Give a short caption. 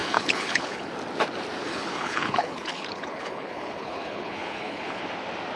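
Steady wind noise on the microphone.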